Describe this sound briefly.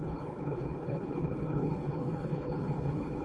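Steady airflow noise around a glider's cockpit canopy in unpowered flight, an even low rush of air with faint thin high tones drifting above it.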